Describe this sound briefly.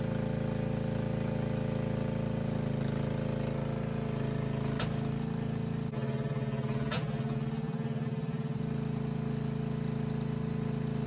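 Zero-turn lawnmower engine running steadily while the machine pushes dirt with its blade.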